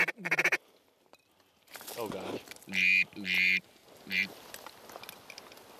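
Hand-blown waterfowl calls, loud and close: two sharp calls at the start, then after a short gap a gliding note and a run of three more short calls, calling to birds working the decoys.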